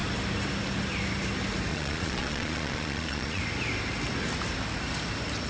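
Steady low outdoor rumble with a low hum that fades out about one and a half seconds in, and a few faint, short, falling chirps.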